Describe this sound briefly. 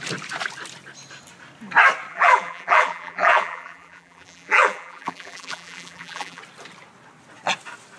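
A dog: a long run of rapid, soft noises.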